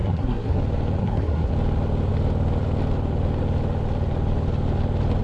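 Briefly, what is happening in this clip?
Harley-Davidson Street Glide's V-twin engine running at cruising speed, with wind noise through a cracked-open helmet face shield.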